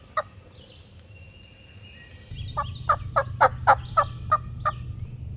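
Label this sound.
turkey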